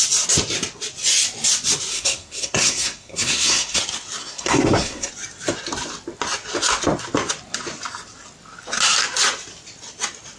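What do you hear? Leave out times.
A handheld corner punch cutting the corners of kraft cardstock: a series of sharp clicks at irregular intervals, with paper rustling and scraping as the card is turned and handled between cuts.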